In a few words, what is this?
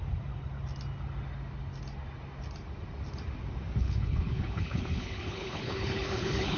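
train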